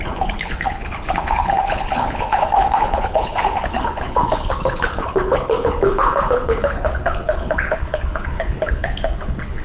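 Liquid being poured, splashing and glugging in quick succession.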